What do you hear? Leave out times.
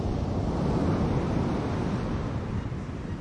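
Heavy ocean surf washing in, with wind rumbling on the microphone.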